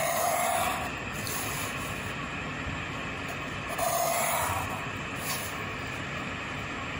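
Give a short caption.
HB graphite pencil drawn along a wooden ruler across paper, ruling a line.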